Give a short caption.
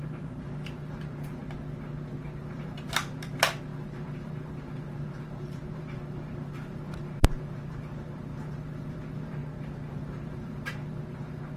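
Plastic clacks and snaps of a Nerf revolver-style blaster being worked and fired.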